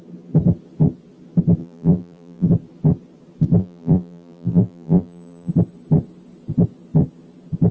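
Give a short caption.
Recorded heart sounds, played as two clips one after the other. In the first, each first heart sound is preceded by a softer, lower-pitched, duller fourth heart sound.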